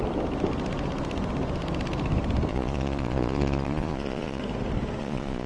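A passing container ship's engine running as a steady low rumble with a fast, even throb, mixed with wind on the microphone.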